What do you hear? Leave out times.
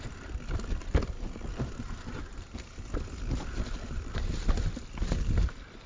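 Mountain bike riding a rough trail: tyres rumbling over rocks and roots, with frequent rattles and knocks from the bike.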